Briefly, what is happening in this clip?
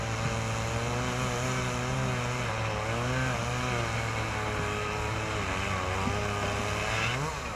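Low outdoor rumble with faint, evenly spaced beeps.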